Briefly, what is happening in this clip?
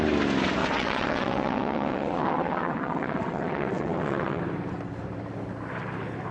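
Goodyear FG-1D Corsair's Pratt & Whitney R-2800 18-cylinder radial engine running hard in aerobatic flight.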